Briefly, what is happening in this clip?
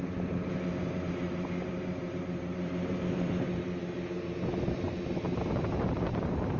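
A boat's motor running at a steady pitch while under way, with wind rushing over the microphone.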